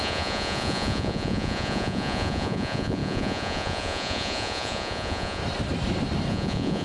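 Two Class 35-600 diesel-electric locomotives running light, coupled together, their diesel engines running steadily as they approach.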